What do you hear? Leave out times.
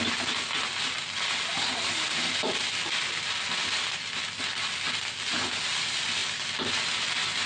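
Egg fried rice sizzling in a wok while it is stir-fried: a steady frying hiss, with the spatula scraping and knocking against the wok now and then.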